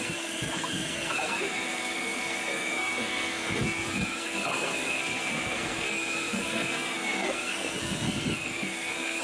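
Electric fishing reel motor winding in line against a hooked lingcod: a steady high whine whose pitch sags and recovers as the load from the fish changes, with a few soft knocks.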